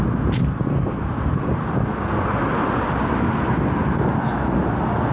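Steady outdoor street noise, a constant rush like distant road traffic, with one brief sharp click about half a second in.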